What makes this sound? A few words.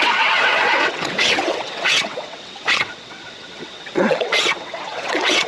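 fishing reel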